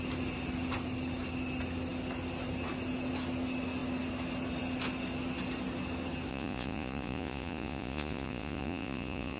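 Steady drone of airport apron machinery beside a parked jet airliner: a constant low hum with a faint higher whine, broken by a few faint taps.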